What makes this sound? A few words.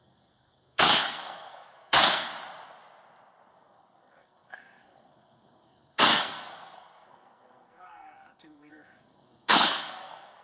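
rifle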